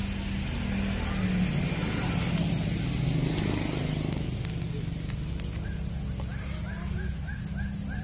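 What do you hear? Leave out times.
Motor vehicle engine running nearby as it passes.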